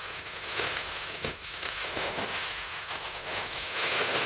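Thin disposable plastic gloves crinkling and young butterbur leaves rustling as the stem ends are pinched off in a plastic colander, with a small click about one and a half seconds in.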